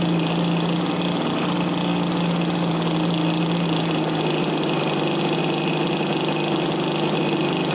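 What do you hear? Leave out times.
Gas-powered RC plane engine idling steadily.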